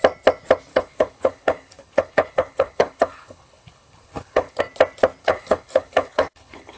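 Steel cleaver chopping garlic cloves on a thick round wooden chopping block: rapid, even knocks of about five a second, in two runs with a pause of about a second between them, stopping about six and a half seconds in.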